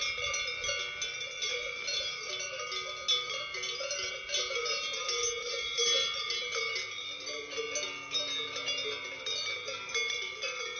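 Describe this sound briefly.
Cowbells on grazing cows clanking and ringing irregularly.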